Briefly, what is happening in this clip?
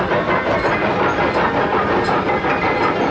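Steam locomotive running, with steady rhythmic chuffing and hissing steam.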